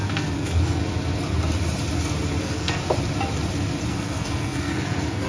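Steady low rumble of running kitchen appliances, with a few faint clicks of a wooden spoon stirring in an enamel pot.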